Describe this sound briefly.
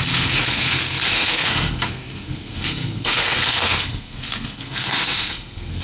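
Plastic packaging crinkling and rustling in uneven bursts as it is handled and torn open over a plate.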